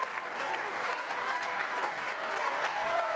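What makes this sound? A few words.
applause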